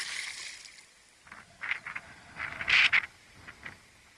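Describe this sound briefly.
A large tararira (trahira) thrashing at the water's edge, splashing hard.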